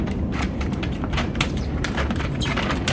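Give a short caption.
Clear Lintec window film and its plastic backer crinkling and crackling as the tight roll is unrolled and the backer peeled back.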